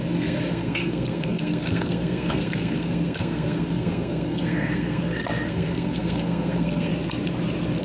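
Hand squishing and kneading raw chicken in a wet spice marinade in a stainless steel bowl: soft irregular wet squelches and small clicks, over a steady low hum.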